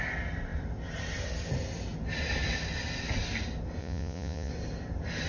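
A woman breathing with effort as she pushes up into and holds a side plank: a run of long breaths in and out, each about a second or so, with short pauses between them.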